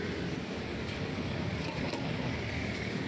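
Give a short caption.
Steady roar of a gas wok burner at a street-food stall, with a few light metal clicks from the spatula against the steel wok.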